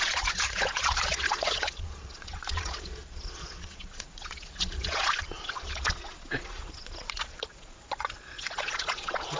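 Feet and hands splashing and sloshing in shallow muddy water, with irregular sharp wet clicks and a trickle of water.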